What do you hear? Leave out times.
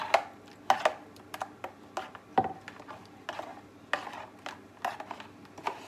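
Metal spoon stirring coconut milk in a bowl, with irregular clicks and light scrapes as it knocks against the sides.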